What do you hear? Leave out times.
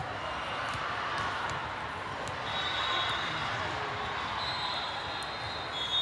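Busy sports-hall din from many volleyball courts: crowd chatter, balls being hit and bouncing on the hardwood, and distant referee whistles.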